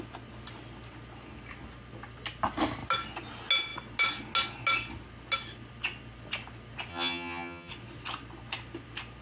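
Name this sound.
spoon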